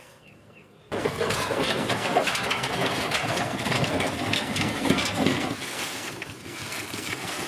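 A vehicle passing close by: a loud, rattling mechanical noise that starts abruptly about half a second in and carries on.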